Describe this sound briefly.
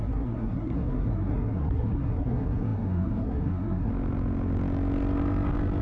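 Suzuki DR-Z400SM's single-cylinder four-stroke engine pulling on the road.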